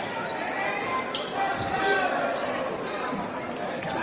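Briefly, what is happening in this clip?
A basketball being dribbled on a hardwood gym floor, a few bounces heard over the hum of crowd and player voices echoing in the gym.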